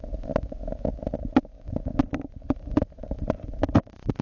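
Rain falling on a lake, heard from just below the surface: a dense, irregular patter of drop impacts and pops over a steady low rumble.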